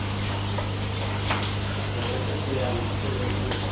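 A steady low hum with a faint hiss over it, and a couple of faint short ticks.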